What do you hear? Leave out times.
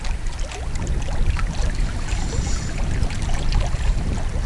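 Wind buffeting the microphone.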